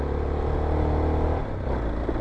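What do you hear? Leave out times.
Kawasaki KLX dual-sport motorcycle's single-cylinder engine running.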